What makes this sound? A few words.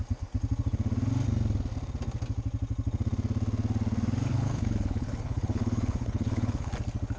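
ATV engine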